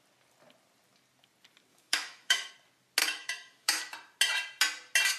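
Metal ladle scraping and knocking against a stainless steel sauté pan as fusilli is scraped out of it. About one and a half seconds in, a quick run of roughly eight sharp metallic clanks begins, each ringing briefly.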